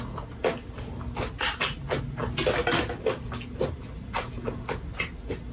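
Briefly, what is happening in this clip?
Tortilla chips crunching and being chewed close to the microphone.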